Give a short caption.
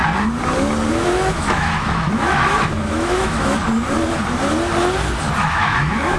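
Turbocharged Lexus 1UZ V8 of a drift car revving up and down again and again through a drift run, with tyres skidding and squealing.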